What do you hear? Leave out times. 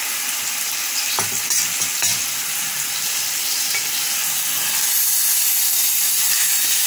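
Yogurt-marinated chicken pieces sizzling in a hot pan of onion-tomato masala as they are stirred with a wooden spoon.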